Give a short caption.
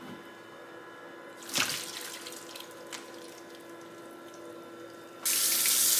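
Wide pulled noodles in a pot of boiling water, the water crackling and bubbling for much of the time.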